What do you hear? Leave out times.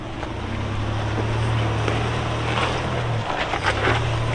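Toyota 4Runner's engine running at low revs as it crawls up a rock ledge.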